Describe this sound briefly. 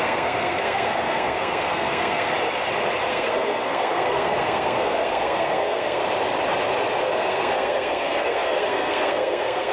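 A freight train hauled by a class 131 twin-section electric locomotive passing.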